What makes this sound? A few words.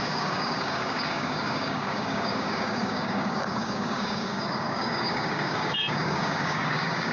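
diesel locomotive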